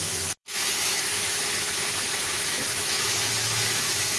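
Soaked rice sizzling steadily in hot ghee in a nonstick pan as it is stirred with a wooden spatula. The sound drops out for a split second just over half a second in.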